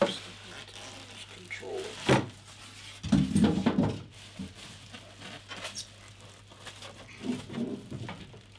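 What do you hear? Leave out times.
Unboxing handling noise: a plastic bag crinkling and polystyrene foam end caps being worked off a PC case.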